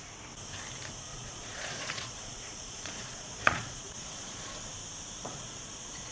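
Silicone spatula stirring and scraping soft butter and sugar in a glass bowl: faint, gritty scraping, with one sharp click about three seconds in.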